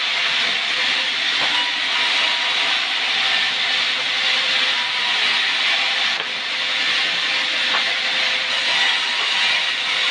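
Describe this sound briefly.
Sawmill saw running steadily through sengon wood: a loud, even hiss with faint steady tones under it.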